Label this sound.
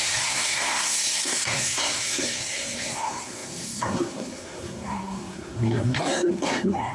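frying pan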